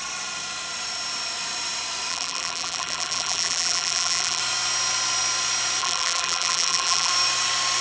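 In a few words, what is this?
RC helicopter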